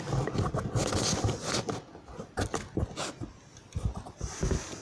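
Paper pages of a book being handled by hand: irregular rustles and light taps as the book is shifted and the page smoothed flat.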